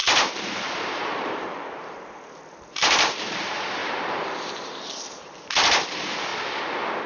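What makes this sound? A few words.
machine gun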